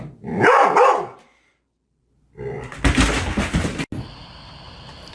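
A dog barking twice, loud, about a second in. After a short silence comes a loud burst of noise lasting about a second and a half that cuts off suddenly.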